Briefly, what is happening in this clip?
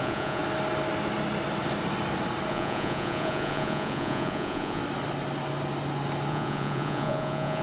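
Amphibious long-reach excavator's diesel engine running steadily as the machine digs.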